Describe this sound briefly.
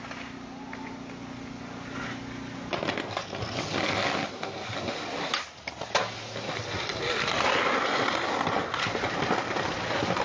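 Skateboard wheels rolling over concrete and pavement, with several sharp clacks of the board's tail popping and the board slapping down on landings.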